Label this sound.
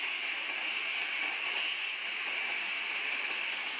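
hot-air brush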